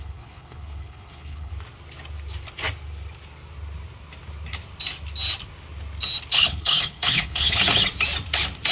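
DeWalt cordless drill driving a door-frame screw in short trigger bursts, starting about halfway in and coming thick and loud near the end. A steady low hum runs underneath.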